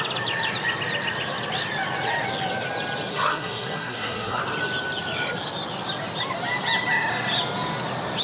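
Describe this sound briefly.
Forest ambience: many birds calling at once over a steady wash of background noise.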